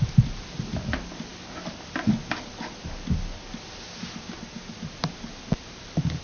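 Plastic handling sounds: a black plastic venturi insert being turned and screwed onto the rear of a plastic air cleaning gun, with low knocks and light clicks scattered through.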